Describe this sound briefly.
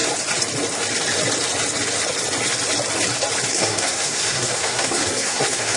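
Water running steadily into an outdoor fish tank, an even splashing hiss from the tank's water supply.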